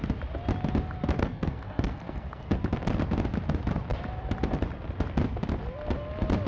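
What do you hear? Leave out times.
Aerial fireworks shells bursting with rapid bangs and crackle.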